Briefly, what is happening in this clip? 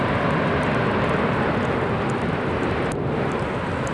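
Continuous rushing noise of the Cumbre Vieja volcano's lava fountains erupting.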